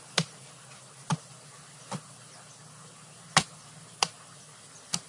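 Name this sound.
clicks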